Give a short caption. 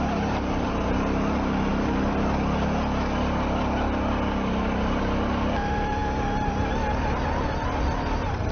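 ATV engine running steadily as the quad is ridden over a loose, rocky trail, heard from on board the machine.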